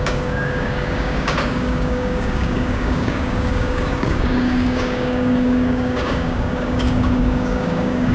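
Observation wheel's drive machinery humming steadily as the wheel turns, with a low, even tone that grows a little stronger about halfway through and a few light clicks.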